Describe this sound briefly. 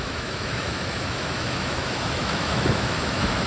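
Ocean surf breaking and washing in: a steady rushing wash that swells and eases.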